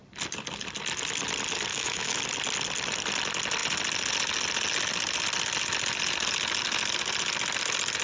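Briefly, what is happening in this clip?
Homemade solenoid engine running fast, a rapid mechanical clatter from its coil-driven plunger and wire crank.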